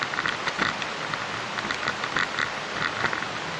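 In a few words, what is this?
rain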